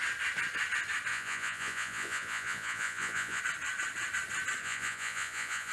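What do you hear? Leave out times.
N scale steam locomotive's onboard sound decoder playing steam chuffing through its tiny speaker, a steady hiss pulsing quickly and evenly.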